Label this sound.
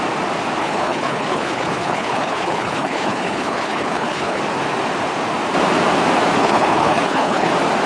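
river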